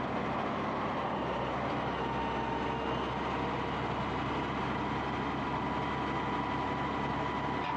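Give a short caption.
Truck engine running to power the hydraulics of a Petersen Lightning Loader knuckle-boom grapple loader while the boom and clamshell grapple are swung and worked.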